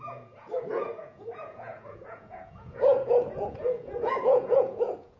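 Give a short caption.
Several dogs barking, with some yips.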